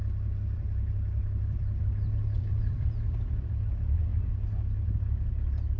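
Safari game-drive vehicle's engine idling with a steady low rumble.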